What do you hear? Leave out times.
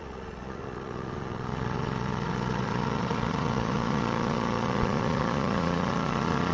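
Honda Africa Twin Adventure Sports' 1084 cc parallel-twin engine running on the road, its note rising and falling with the throttle.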